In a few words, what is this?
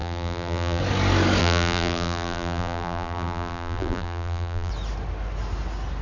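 motor vehicle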